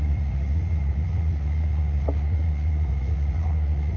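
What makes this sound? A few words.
rumble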